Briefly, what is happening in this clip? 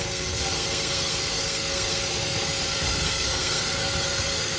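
Running Audi engine with its poly-V serpentine drive belt squealing steadily at one unchanging pitch, over the engine's own running noise. The squeal comes from the belt slipping on its pulleys, with low belt tension given as the probable cause.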